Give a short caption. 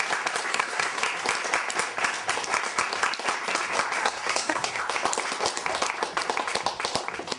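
Audience applause.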